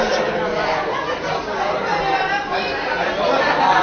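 Indistinct chatter of many people talking at once, overlapping voices with no single clear talker.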